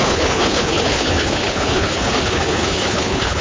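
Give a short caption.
Steady rush of falling water from the Misol-Ha waterfall, an even hiss that holds without change.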